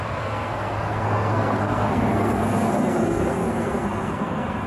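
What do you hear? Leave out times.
Jet engines of an easyJet Airbus A320-family airliner roaring steadily during its landing rollout.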